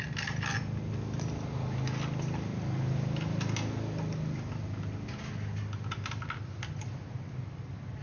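Scattered light metal clicks and taps from steel drill-stand parts being handled and positioned, a loud click near the end, over a steady low hum.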